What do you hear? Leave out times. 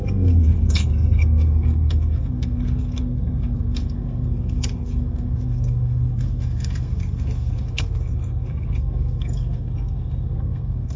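A person biting into and chewing a McDonald's chicken sandwich, with small scattered clicks and crunches, over a steady low hum.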